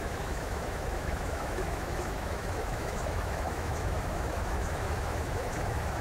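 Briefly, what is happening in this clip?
Creek water flowing steadily, an even rush of running water with faint scattered high ticks.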